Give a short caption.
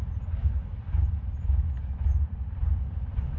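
Wind buffeting the camera microphone: an uneven, pulsing low rumble with a faint hiss of sea and boat noise beneath it.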